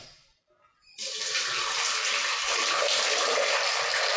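Boiling water poured from a stainless steel kettle into a stainless steel pan of brown rice: a steady pour that starts about a second in.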